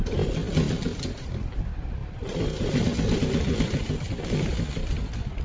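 Sewing machine stitching through fabric in two runs, the first starting a moment in and the second following a brief break about two seconds in.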